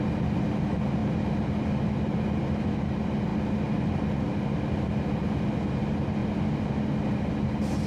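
Cummins ISL9 diesel engine and ZF Ecolife automatic transmission of a NABI 40-SFW transit bus, heard from on board, running steadily with a constant low drone. A high hiss starts near the end.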